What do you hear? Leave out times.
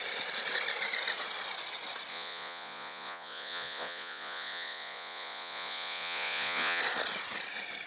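Small electric RC toy car's motor and gears whining at high pitch, the whine rising and falling as the throttle is worked.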